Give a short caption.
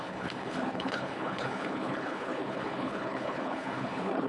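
Scattered light clicks and pops from the gas bubbles of a water electrolysis cell.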